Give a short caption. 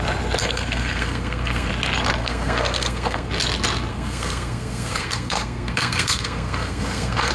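A small die-cast Thomas toy engine pushed by hand along plastic toy track.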